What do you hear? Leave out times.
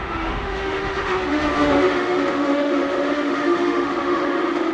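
Flat-six engines of a pack of Porsche 911 GT3 Cup race cars running hard together.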